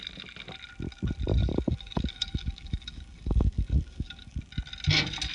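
Handling noise as a ceramic plate is carried into a microwave: a string of low bumps and thuds, then a sharper clack about four and a half seconds in as the plate is set down or the microwave is handled.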